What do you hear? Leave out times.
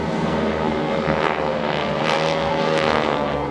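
A formation of North American SNJ Texan trainers passing overhead, their Pratt & Whitney R-1340 radial engines and propellers droning.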